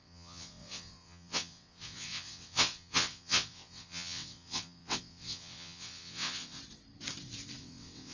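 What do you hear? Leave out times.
Dry twigs and bamboo leaves being snapped and crumpled by hand as kindling: a quick series of sharp snaps.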